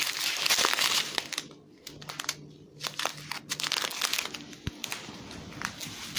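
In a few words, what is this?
plastic bag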